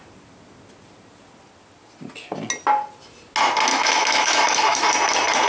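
Hammer tapping rapidly on a steel key at a mini bike's jackshaft sprocket hub, driving the key into its keyway: quick ringing metallic clinks, several a second, starting a little past halfway.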